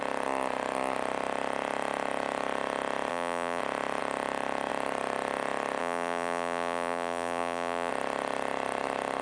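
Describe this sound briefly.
1947 HP Series I 3.5 cc spark-ignition model aero engine being hand-flicked by its wooden propeller.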